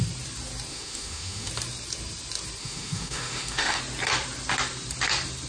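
Wooden pepper mill being twisted over a pan of scrambled eggs: four short grinding bursts about three and a half to five seconds in. A single low thump comes just after the start.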